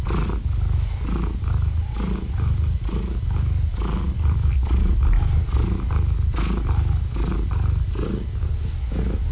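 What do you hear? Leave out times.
Long-haired tabby cat purring steadily while being stroked, a low rumble that swells in a regular rhythm with her breathing.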